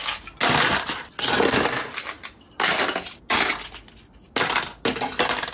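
Small 3D-printed plastic pieces clattering as they are dropped and shuffled into clear plastic storage boxes, in about seven short rattling bursts.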